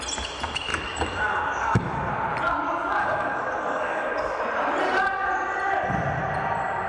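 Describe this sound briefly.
Indoor futsal being played in an echoing sports hall: players shouting to each other over repeated ball kicks and bounces on the hard court floor.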